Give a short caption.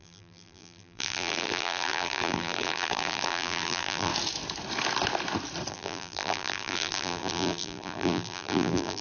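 Crinkly material being crumpled and handled.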